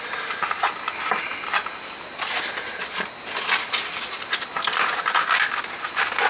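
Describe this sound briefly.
Hands handling a phone case and its cardboard packaging.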